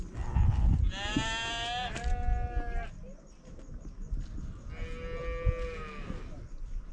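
A calf mooing twice in a fairly high, drawn-out call: a longer call of about two seconds, then a shorter one later on. A low rumble comes just before the first call.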